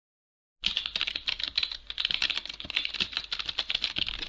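Fast typing on a keyboard: a dense, uneven run of sharp clicks that starts abruptly about a second in.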